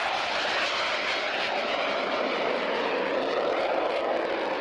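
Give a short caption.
Twin Pratt & Whitney F100 turbofans of a McDonnell Douglas F-15E Strike Eagle at high power as it climbs away just after take-off: a loud, steady jet roar.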